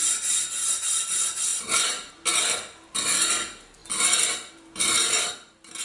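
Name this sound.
rust scrubbing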